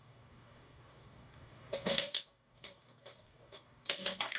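Industrial lockstitch sewing machine stitching in two short bursts of about half a second, about one and a half and three and a half seconds in, with a few lighter clicks between, over a steady low hum.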